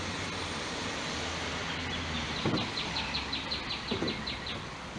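Spare tire on a steel wheel being worked on its trailer mount: two dull knocks over a steady low hum. A quick run of high chirps, about six a second, sounds through the middle.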